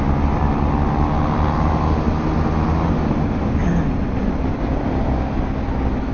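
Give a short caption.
KTM Duke 390's single-cylinder engine through an Akrapovic exhaust, under way at highway speed: its note climbs and drops several times as the rider works the throttle and shifts gears, over a heavy rush of wind.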